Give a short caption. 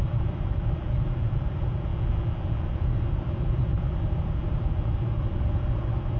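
Steady low rumble of outdoor background noise picked up by a nest camera's microphone.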